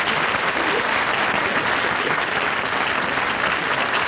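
Studio audience applauding: steady, dense clapping.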